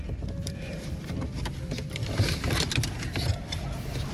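Scattered faint plastic clicks and rustling from the trim surround and its wiring connectors being pulled off around a BMW E39's gear shifter, over a steady low rumble.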